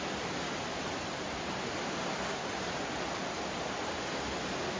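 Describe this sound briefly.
Steady wash of splashing from swimmers racing freestyle, mixed with spectators' voices.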